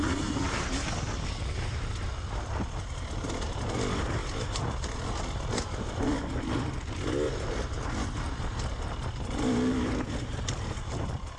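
KTM 300 EXC TPI two-stroke enduro engine revving up and down repeatedly as the bike is ridden, over a constant low rumble.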